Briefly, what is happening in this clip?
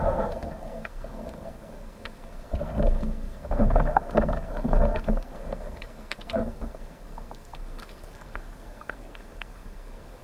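Muffled underwater sound picked up through a waterproof camera housing: irregular knocks and thuds.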